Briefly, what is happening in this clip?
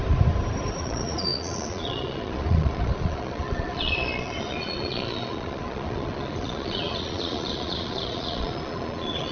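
Woodland birds singing, several songs and calls overlapping: short whistled notes, chirps and trills, all through.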